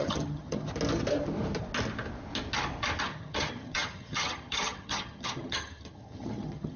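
A retainer being threaded by hand onto a carriage bolt through a steel truck frame rail: a run of sharp small clicks with handling and rubbing, the clicks thickest in the middle of the stretch.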